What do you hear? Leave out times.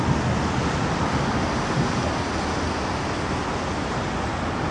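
Thunder rumbling and slowly dying away over a steady background of wind and city noise.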